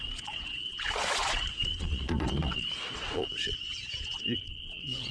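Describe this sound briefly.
A hooked fish splashing at the surface beside a canoe.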